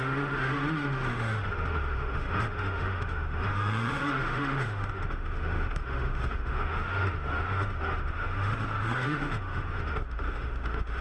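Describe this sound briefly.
Dirt bike engine revving hard, its pitch climbing and dropping again and again as the bike is ridden across a bumpy stubble field, heard from a camera on the rear fender.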